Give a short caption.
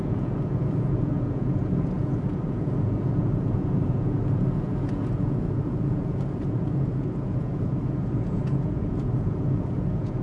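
Steady engine and tyre rumble heard from inside a car's cabin while it drives along at an even speed.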